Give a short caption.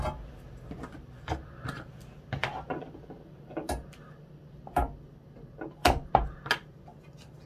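Scattered light taps, clicks and short scrapes of a small spreader working car body filler into chips and holes in a painted clock dial, with handling of the dial and tools.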